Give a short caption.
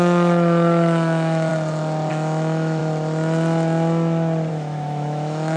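Suzuki Vitara 4x4's engine pulling hard through deep mud ruts.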